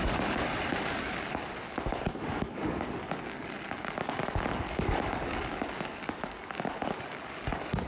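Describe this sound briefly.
Firework display at full pace: multi-shot cakes and shells firing rapid sharp reports over a continuous crackle.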